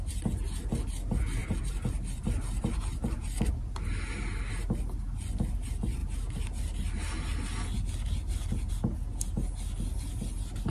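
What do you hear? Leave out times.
Solvent-dampened cotton swab scrubbing old varnish off a fine wood veneer.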